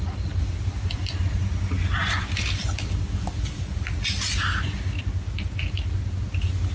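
A page of a hardcover photo book turned by hand: soft paper rustles about two seconds in and again around four and a half seconds, with a few light clicks and taps of paper.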